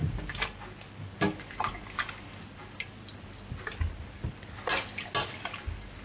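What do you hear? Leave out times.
Soft cooked tomatoes being spooned and poured for blending: scattered wet drips and light clicks of a utensil against a container.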